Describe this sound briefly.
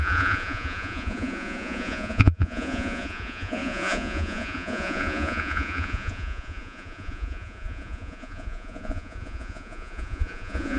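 Two-stroke motocross bike engine revving hard and dropping off again and again as the rider shifts and rolls on the throttle.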